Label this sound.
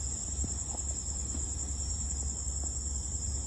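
crickets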